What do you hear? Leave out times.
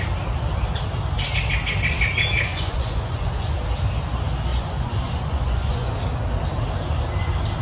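Outdoor daytime ambience: a steady low rumble under a continuous high insect drone, with a few short bird chirps.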